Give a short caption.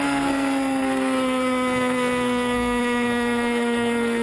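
Yamaha R1 inline-four engine pulling hard at track speed.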